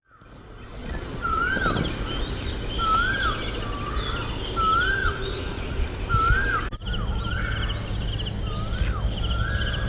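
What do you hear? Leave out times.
Morning outdoor ambience of birdsong.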